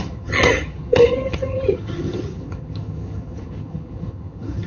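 Two sharp clicks with a short breathy burst between them, then a girl's brief held voiced sound that falls in pitch at its end, all within the first two seconds. The rest is quiet room tone.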